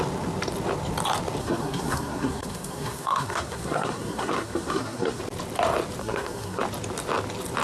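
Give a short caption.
A person chewing and biting chalk coated in wet paste, close to the microphone: irregular sharp crunches, at times several in quick succession.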